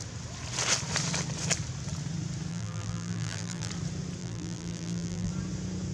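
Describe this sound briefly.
Steady low wind rumble on the microphone outdoors.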